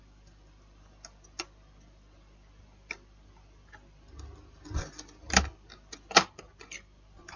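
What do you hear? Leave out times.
Scattered small plastic clicks and taps of laptop parts and cable connectors being handled and fitted during reassembly.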